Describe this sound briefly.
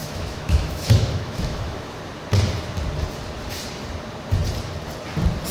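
Bare feet stamping and shuffling on foam mats during standing grip-fighting in jiu-jitsu gis, a series of dull thumps with the rustle of the heavy cotton jackets.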